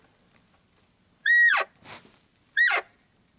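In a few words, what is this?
game call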